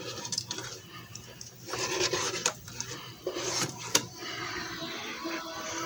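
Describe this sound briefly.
Scraping and rubbing with several sharp clicks from a disc being handled at a disc repair machine, over a faint background of steady held tones.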